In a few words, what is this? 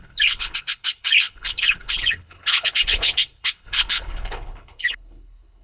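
budgerigar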